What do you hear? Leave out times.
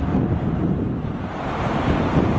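Road traffic passing on a busy highway, swelling and fading as cars and trucks go by.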